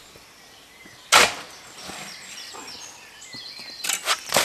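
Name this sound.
shovel and trowel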